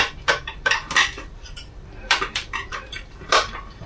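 A scattered run of sharp, light clicks and taps from small hard objects being handled, about ten in all at uneven intervals, the loudest about a second in and twice near the end.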